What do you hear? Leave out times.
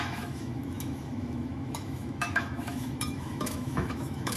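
Metal spatula and knife scraping and tapping on a steel teppanyaki griddle, with sharp clinks now and then over a steady low hum. The chef is scraping off minced fat after its flavour has been cooked into the griddle.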